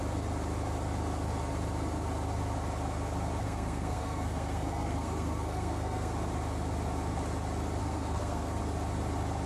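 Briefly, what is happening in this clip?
Bosch Home Professional WAY32742 front-loading washing machine turning its drum, with a steady low motor hum and the rush of water in the drum at an even level.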